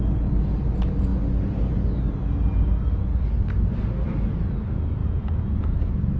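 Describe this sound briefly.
Steady city street traffic: vehicle engines and tyres rumbling past.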